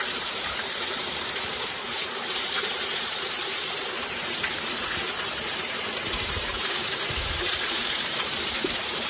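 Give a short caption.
Small waterfalls spilling over rock ledges and splashing onto boulders: a steady rush of falling water.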